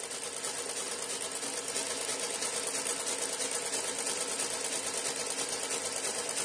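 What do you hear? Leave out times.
XB0320 automatic outside-seam pattern sewing machine stitching around a shoe upper.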